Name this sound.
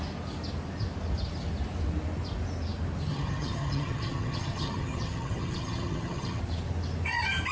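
rooster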